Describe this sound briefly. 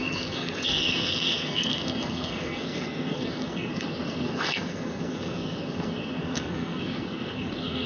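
Birds chirping and singing in short phrases over a steady low hum.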